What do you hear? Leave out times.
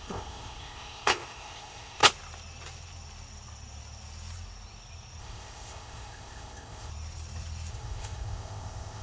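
Scattered sharp knocks and taps, a couple of them much louder, over a steady high-pitched insect drone and a low hum.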